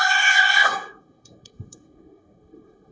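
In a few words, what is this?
woman scream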